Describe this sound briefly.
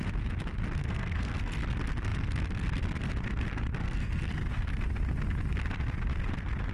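Strong storm wind buffeting the microphone: a loud, steady low rumble with a rushing hiss over it.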